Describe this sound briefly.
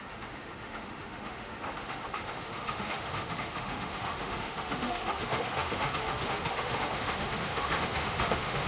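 A train passes close by with its wheels clattering over the rails.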